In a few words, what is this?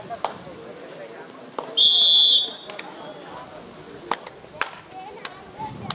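whistle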